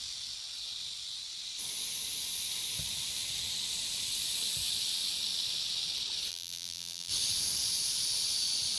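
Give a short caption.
Snake hissing: a continuous, steady high-pitched hiss.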